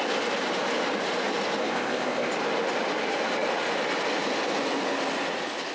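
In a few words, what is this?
freight train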